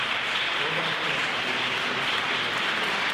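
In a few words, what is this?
audience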